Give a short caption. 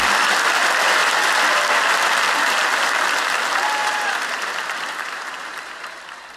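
Large concert audience applauding and cheering, fading away steadily.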